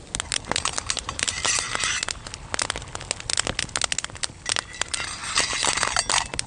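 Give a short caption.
Wood campfire of split logs crackling.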